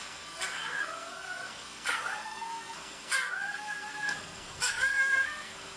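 A very young Alaskan Malamute puppy howling: about five short, high howls a little over a second apart, each starting sharply and rising in pitch before holding briefly.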